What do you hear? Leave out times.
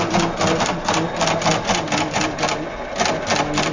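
Teletype keyboard perforator clattering as keys are typed, each keystroke punching 5-level code into paper tape.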